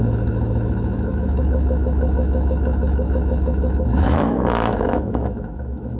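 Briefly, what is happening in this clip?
Exhaust of a 2005 Chevy Silverado's 5.3-litre V8 with the catalytic converters deleted, running through a Thrush Rattler muffler and side-exit pipe. It idles steadily.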